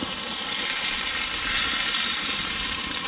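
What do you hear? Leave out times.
Bacon sizzling steadily on the grate of a portable propane camp grill.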